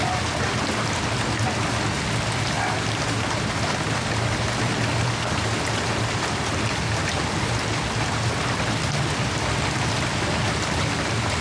London, UK - Thunderstorm, 22nd July at 23:00